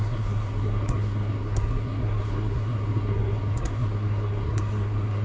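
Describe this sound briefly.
Typing on a computer keyboard.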